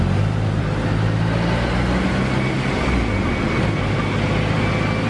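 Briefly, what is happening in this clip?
Turbocharged Honda S2000 four-cylinder at full throttle on a dyno pull, its exhaust running through a high-flow catalytic converter.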